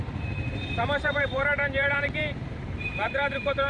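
A man speaking in Telugu, starting about a second in, with a brief pause just before the end, over a steady low rumble.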